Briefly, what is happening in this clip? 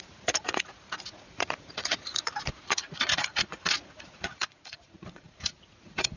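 Diagonal side cutters snipping excess component leads off a soldered circuit board: a long string of sharp, irregular clicks, some in quick clusters, with small metal parts clinking and rattling on the workbench.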